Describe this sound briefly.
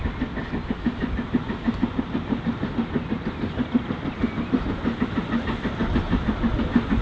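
LMS Princess Coronation Class 4-6-2 steam locomotive 46233 Duchess of Sutherland running at speed under steam. Its exhaust beats come quickly and evenly, along with the clatter of its coaches on the rails, growing steadily louder as it approaches.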